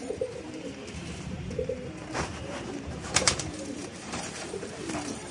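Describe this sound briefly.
Domestic pigeons cooing over and over, low wavering coos one after another.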